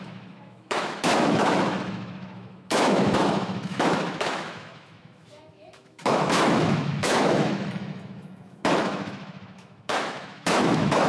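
AR-15 rifle firing a string of single shots, about a dozen at uneven spacing, some in quick pairs. Each sharp crack is followed by a ringing tail that dies away over about a second.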